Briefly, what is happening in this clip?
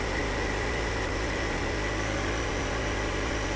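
John Deere 1025R compact tractor's three-cylinder diesel engine running steadily while it works its loader boom.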